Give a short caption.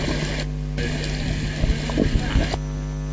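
Steady electrical mains hum from the commentary sound system, with faint voices from the ground coming through in snatches. A hiss of background noise cuts in and out a few times.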